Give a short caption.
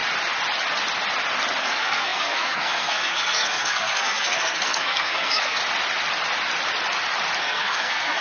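Steady rain falling, an even hiss with a few faintly distinct drops now and then.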